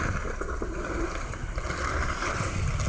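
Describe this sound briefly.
Volkswagen Touareg TDI's V6 diesel pulling steadily under load as the SUV drives forward out of a deep snowbank, its tyres pushing through packed snow.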